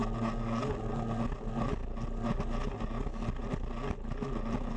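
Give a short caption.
Stand-up jet ski engine heard close up from a camera on the craft, revving and running hard with its pitch rising and falling as the throttle is worked, over the rush of water and spray.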